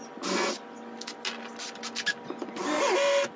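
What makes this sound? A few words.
cordless drill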